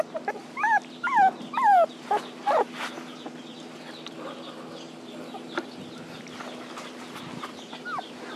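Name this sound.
puppy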